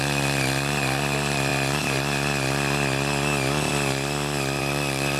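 Small 5 hp engine of a CY80 mini cultivator running steadily under load while its six rotary tines churn hard red laterite soil. The pitch dips slightly a few times, around one and a half seconds in and again around three and a half seconds in, as the tines bite.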